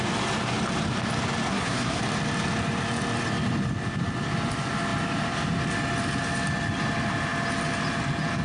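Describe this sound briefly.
Heavy road-construction machinery engines running steadily.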